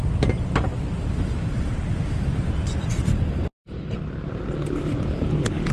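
Steady wind rumble on a cyclist's microphone with city road traffic. The sound cuts out to silence for a moment about three and a half seconds in.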